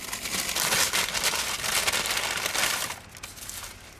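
Paper food packaging crinkling and crackling as a wrapped burger is pulled from its bag and turned over in the hands. The crackling stops about three seconds in.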